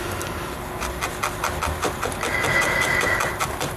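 Barbed felting needle stabbing repeatedly into wool, a faint, even run of pokes at about five a second, starting about a second in.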